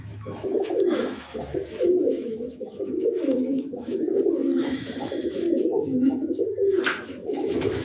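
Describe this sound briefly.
A flock of domestic pigeons cooing continuously, many throaty calls overlapping, with a few brief scuffing noises.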